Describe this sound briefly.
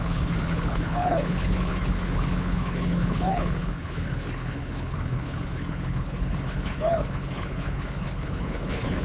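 Forklift engine running steadily under load as it lifts a car on its forks, its note shifting a few times.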